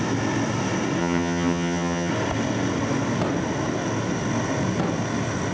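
A steady, loud engine-like roar with no rise or fall, and a few faint pops about once every second or two.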